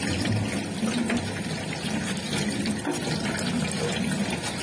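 Tap water running and splashing steadily as a turtle is rinsed under it, with small scattered knocks.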